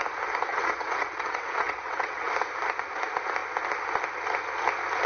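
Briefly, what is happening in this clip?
A large congregation applauding steadily: dense, sustained clapping from many hands.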